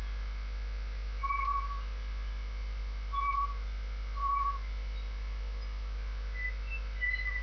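Background soundtrack of sparse, soft whistle-like notes, each about half a second long and a second or more apart, over a steady low hum.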